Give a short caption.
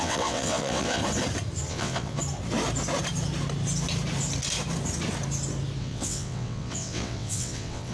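Hacksaw cutting through PVC pipe with quick back-and-forth strokes.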